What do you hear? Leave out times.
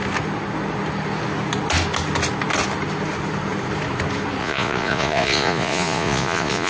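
Irregular plastic clicks, snaps and knocks as hands pry loose the bottom cover of a Lenovo ThinkPad T580 laptop, in scattered clusters over a steady low hum.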